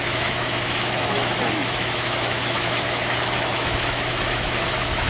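Steady mechanical hum over a constant background hiss, with no clear changes.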